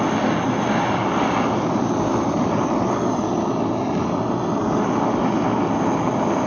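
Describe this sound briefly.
Handheld gas torch flame burning with a steady, even hiss as it preheats a fluxed copper backplate for hard soldering.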